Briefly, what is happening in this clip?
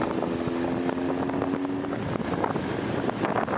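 Motorcycle riding on the open road, heard from a camera mounted on the bike: the engine running with wind rushing over the microphone.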